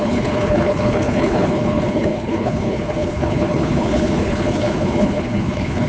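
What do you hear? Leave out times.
Interior running noise of an MTR IKK-train moving at a steady speed: a constant rumble with a steady multi-tone whine that holds the same pitch throughout.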